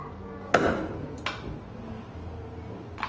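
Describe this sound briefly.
Meat cleaver chopping through a boiled duck's feet on a thick round wooden chopping block: four sharp chops at uneven intervals, the first two the loudest.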